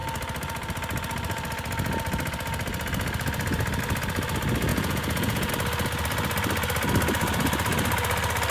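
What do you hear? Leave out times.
Mahindra Yuvraj 215 mini tractor's single-cylinder diesel engine chugging under load as it drags its cage wheels through a flooded paddy field, with a steady whine over the engine beat.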